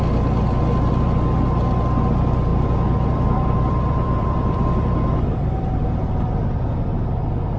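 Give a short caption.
Semi truck's engine running steadily under road noise while driving.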